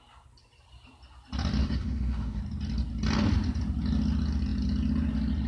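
Garden-scale model train running along the track, heard from the car it pulls: a loud, steady rumble that starts suddenly about one and a half seconds in, with a brief louder surge about halfway through.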